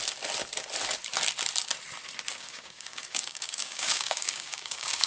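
Clear plastic cover film on a rolled diamond painting canvas crinkling as the canvas is handled and unrolled. It makes a run of small crackles that thins out around the middle and picks up again.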